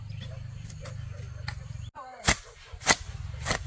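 A steady low hum with faint high chirps cuts off abruptly about halfway. It is followed by a run of sharp knocks at an even beat, about one every 0.6 seconds.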